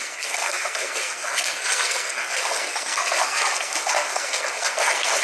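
Lagoon water lapping and trickling around the pilings under a wooden boardwalk, a steady irregular splashing with a louder slosh near the end.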